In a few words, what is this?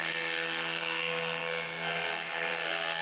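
CNC mill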